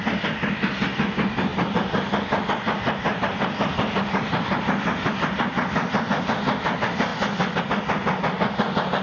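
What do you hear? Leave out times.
GWR Manor class 4-6-0 steam locomotive 7822 Foxcote Manor, a two-cylinder engine, working a train with a rapid, steady beat of exhaust from the chimney, with the clatter of the train over the rails beneath it.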